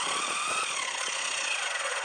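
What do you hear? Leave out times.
WLtoys 144001 1/14-scale 4WD RC car's 550 brushed motor and gears whining, the pitch rising and falling with the throttle, over a rushing hiss of tyres and wind.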